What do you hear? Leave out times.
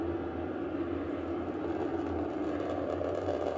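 Steady rocket roar from the Antares 230+ first stage's two RD-181 engines as the rocket climbs shortly after liftoff.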